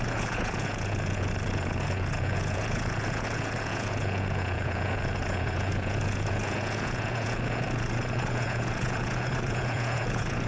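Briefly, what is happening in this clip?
Scooter engine running while riding.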